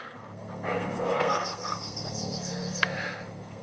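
A man's quiet, breathy laughter with no words, with a faint high bird call repeating in the background through the middle.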